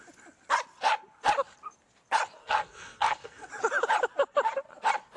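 Small dogs barking and yipping in play as they wrestle in the snow: a quick run of about a dozen short, sharp, high barks with brief gaps between them.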